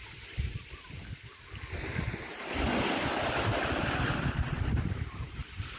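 Small waves breaking and washing up the beach: a hiss that swells about two and a half seconds in and eases near the end, with wind buffeting the microphone.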